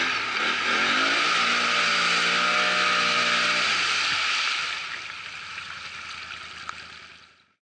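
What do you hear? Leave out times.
ATV engine running under load and revving.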